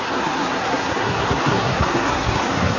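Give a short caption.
Fast river water rushing over rocks in a shallow rapid.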